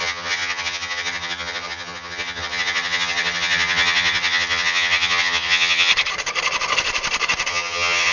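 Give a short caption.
Flat chisel scraping across the face of a large wooden disc spinning on a wood lathe, a steady hiss of cutting.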